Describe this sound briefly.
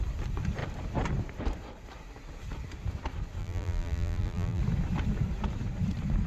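Yeti full-suspension mountain bike rolling down a dirt trail, its tyres, chain and frame giving off scattered clicks and knocks over a heavy wind rumble on the microphone.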